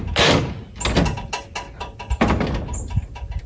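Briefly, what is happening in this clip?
Irregular knocks, clanks and thumps of a man climbing an aluminium extension ladder leaned against corrugated metal barn siding and handling the mounted saw decoration.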